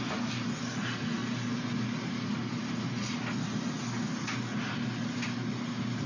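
Handheld garment steamer running with a steady low electric buzz as it is pressed and moved over fabric, with a few faint clicks.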